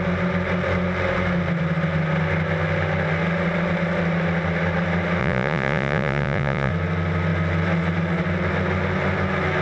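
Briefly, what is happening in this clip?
DJI Phantom quadcopter's electric motors and propellers humming steadily in flight, the pitch shifting a little now and then.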